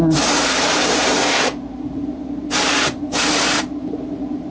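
Paint being sprayed onto foam pumpkin props in three hissing bursts: one of about a second and a half, then two short ones close together about three seconds in.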